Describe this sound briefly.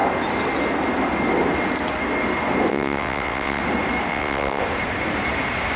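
Airbus A330-200's twin jet engines at takeoff thrust during the takeoff roll.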